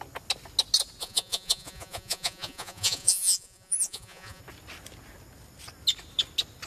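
Infant macaque screaming in a tantrum: a rapid string of short, sharp, high squeaks, about three or four a second, breaking into two shrill screams midway, then a few more squeaks near the end. These are the distress cries of a baby whose mother will not let it nurse.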